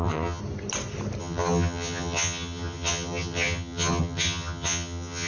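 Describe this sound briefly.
Wooden spoon knocking and scraping against a stainless steel mixing bowl while a dressed salad is tossed.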